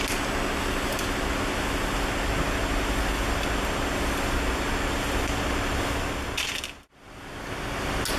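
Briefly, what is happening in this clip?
Steady background hiss with a faint low hum, even in level throughout, with a few faint clicks; no distinct rasping strokes stand out.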